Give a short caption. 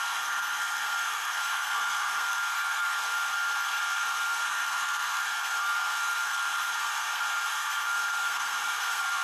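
Rollback tow truck's hydraulics running with a steady high whine as the flatbed moves, starting and cutting off abruptly. A few clanks follow shortly after it stops.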